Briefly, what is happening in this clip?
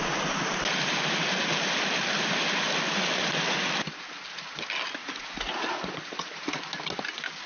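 A steady rushing noise.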